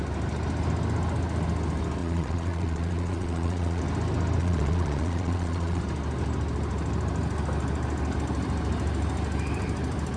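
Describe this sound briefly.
Miniature park train running along its track: the small locomotive's engine and the wheels on the rails make a steady low rumble and clatter.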